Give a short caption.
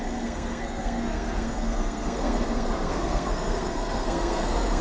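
New York City subway train approaching the platform through the tunnel: a steady rumble of wheels on rails that grows gradually louder as it nears.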